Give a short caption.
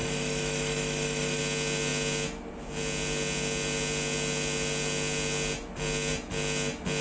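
Mains-frequency hum and buzz played out through a Hiraga 25 W class A amplifier during a simple audio test.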